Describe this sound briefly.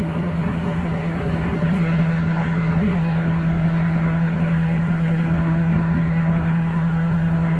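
M109A7 Paladin self-propelled howitzer's diesel engine running at a steady idle, with a deep, even hum.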